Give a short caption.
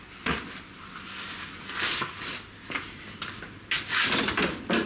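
Fishing gear and bags being picked up and handled.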